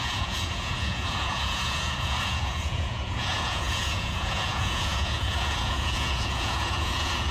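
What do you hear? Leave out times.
Union Pacific Big Boy 4014, a 4-8-8-4 articulated steam locomotive, passing with a low rumble throughout.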